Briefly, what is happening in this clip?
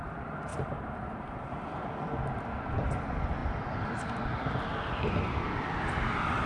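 A motor vehicle passing.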